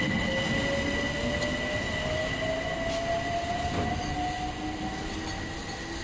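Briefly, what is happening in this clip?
London Overground Class 378 electric train pulling away and accelerating. Its motors whine in tones that rise in pitch, over a steady high-pitched squeal and the rumble of wheels on rail.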